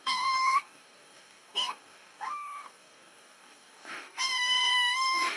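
A young kitten meowing repeatedly, high-pitched: several short meows, then a longer, steady one near the end.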